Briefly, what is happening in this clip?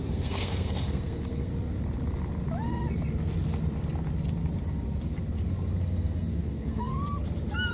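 Baby monkey giving short, arched coo-like calls, a few at a time.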